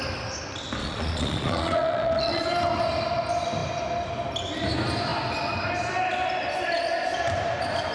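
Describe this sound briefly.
A basketball bouncing on a wooden gym floor during a game, mixed with voices and shouts from players and spectators, echoing in the large hall.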